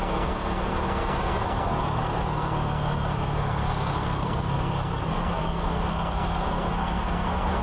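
Suzuki Raider 150 FI's single-cylinder engine running steadily while cruising, with wind rushing over the on-bike microphone. The engine note shifts slightly about two seconds in.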